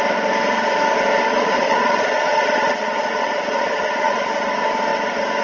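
Single-phase exhaust fan running steadily at speed: a constant motor hum with a clear tone over the rush of air through the blades. It is wired in reverse with its blades turned round, so it blows air back past the motor.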